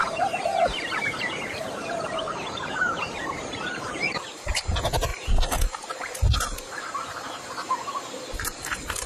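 Jungle ambience of animal calls and bird chirps, mostly in the first half, then a run of sharp clicks and taps with a few low thumps from about halfway through.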